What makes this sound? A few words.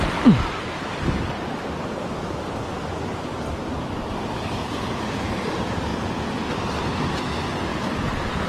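creek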